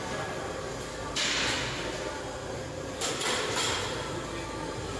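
A barbell back squat in a gym: a sharp sound about one and a half seconds in and two more shortly before she reaches the bottom of the squat, over steady gym background noise.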